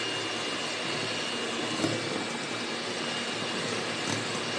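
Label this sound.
hand mixer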